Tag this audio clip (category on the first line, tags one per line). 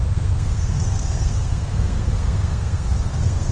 Soundscapes > Nature
field-recording
natural-soundscape
raspberry-pi
phenological-recording
meadow
soundscape
nature
alice-holt-forest